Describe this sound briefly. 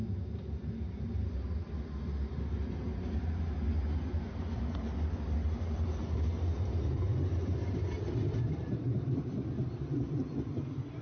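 Electric tram passing close by.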